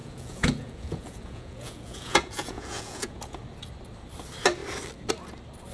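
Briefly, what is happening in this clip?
Kitchen knife cutting a half watermelon into wedges on a plastic tray, the blade knocking sharply on the tray as each cut goes through; about five knocks.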